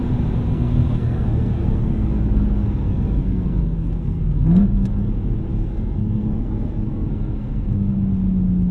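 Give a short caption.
BMW E46 330xi's 3.0-litre straight-six with eBay headers and a muffler delete, heard from inside the cabin.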